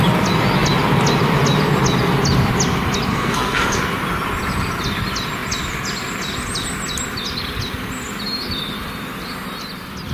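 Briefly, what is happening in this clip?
Stadler RegioShuttle diesel railcar running away from the listener.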